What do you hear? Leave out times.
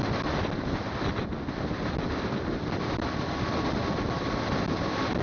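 Wind buffeting the microphone of a camera mounted on a car's hood as the car drives at road speed, with road and engine noise underneath. A faint high whine comes and goes.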